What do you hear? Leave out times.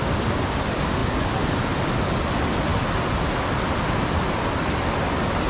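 Waterfall rushing as a steady wash of water noise.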